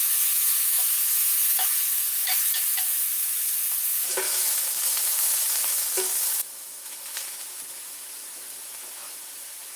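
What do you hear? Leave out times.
Chopped kkakdugi (cubed radish kimchi) hits a hot oiled stainless-steel frying pan and sizzles loudly at once.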